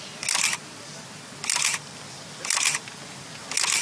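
Camera shutter firing four times, about once a second, each release a quick double click.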